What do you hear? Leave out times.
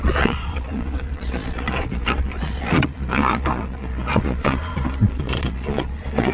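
Carpeted plastic trunk trim cover being pried and pulled free: irregular scraping and knocking.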